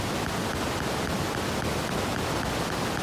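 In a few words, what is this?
ticking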